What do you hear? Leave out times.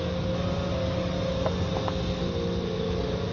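Automatic car wash running, heard from inside a car passing through it.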